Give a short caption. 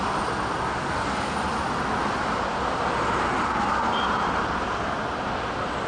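City road traffic.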